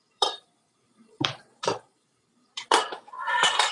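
Metal utensil knocking and clattering against a cooking pot as boiled potatoes are mashed: a few separate knocks, then a quicker run of clatter with a metallic ring near the end.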